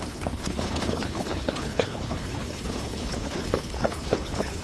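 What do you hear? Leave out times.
Horses' hooves clopping on dry ground: many irregular knocks from several horses over a steady low rumble.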